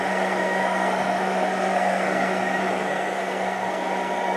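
Cooling fan of a SkyRC Ultimate Duo 400W X2 LiPo balance charger running while it charges on both ports, with the 1300-watt 12 V power supply fans under it. It is a steady, even whir with a constant low hum and a higher whine.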